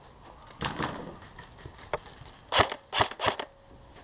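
Airsoft gunfire: a few irregular sharp cracks, the loudest three coming in quick succession late on.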